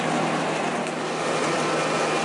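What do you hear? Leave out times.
Two-roll rubber mill running with a steady hum and hiss as rubber compound for tennis ball cores is worked between its rollers.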